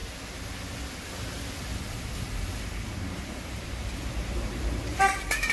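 A steady low rumble of background noise, and near the end a short car horn toot lasting about half a second.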